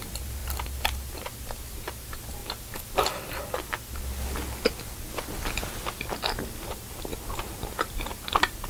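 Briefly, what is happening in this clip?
Close-miked chewing of a cookie pie, with many small crunches and crackles of its crisp crust.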